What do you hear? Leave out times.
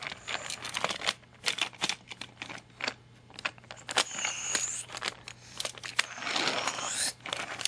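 Small toy trains and coaches clicking and clattering against each other and on plastic track pieces as they are picked up, set down and coupled, with short rolling rattles of wheels on the track.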